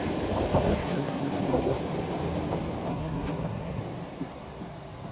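Parked airliner's engine noise: a steady rush with a high whine, growing fainter as the aircraft doorway is entered, with a few footsteps on the metal airstair.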